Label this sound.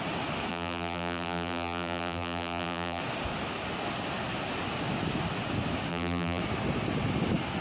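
flood water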